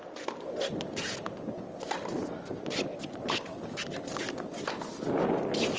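Tennis balls struck by racquets and bouncing on a hard court during a rally, sharp pops about every second and a half, with shoes scuffing on the court between shots.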